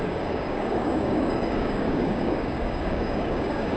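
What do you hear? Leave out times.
F/A-18E Super Hornet's twin jet engines running with a steady, even roar.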